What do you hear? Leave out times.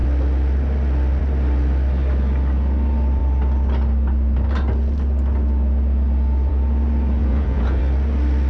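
JCB JS130 tracked excavator's diesel engine running steadily under load while it digs and slews. Some of its steady tones drop out and return as the work changes.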